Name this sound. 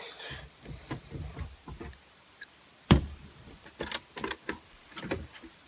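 handling noise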